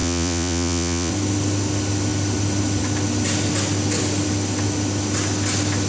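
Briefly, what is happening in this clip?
Bench hot-bar welding press humming steadily while it welds waterproof zipper tape.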